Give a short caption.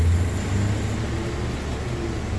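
Transit bus heard from inside the cabin.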